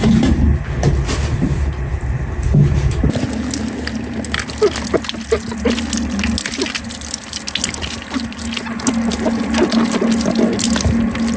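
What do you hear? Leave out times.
Spring water pouring from a spout and splashing as vegetables are rinsed under it by hand, with scattered sharp knocks and clicks.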